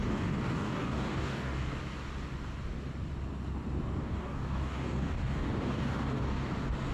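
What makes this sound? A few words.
ocean waves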